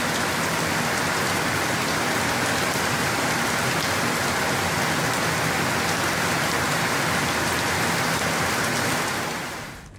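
Steady rain falling, an even hiss with scattered sharp drop ticks, fading out near the end.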